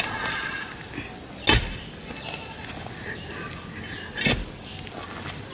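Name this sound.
tool strikes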